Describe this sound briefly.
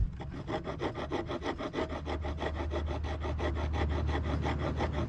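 Wooden block being filed by hand with a wood rasp.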